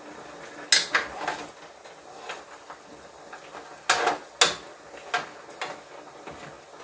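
Spoon knocking and scraping against a cooking pot as spareribs in sauce are stirred: a string of clinks and taps, the sharpest about a half and four seconds in.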